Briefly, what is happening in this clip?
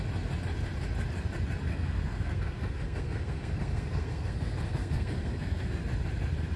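Long freight train of coal cars rolling past on the rails: a steady, loud, deep rumble with no distinct clicks or horn.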